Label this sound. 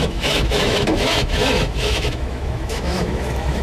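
hand saw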